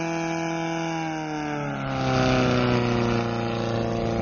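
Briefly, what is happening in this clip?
Portable fire pump's engine running at high revs while it pumps water to the hose lines.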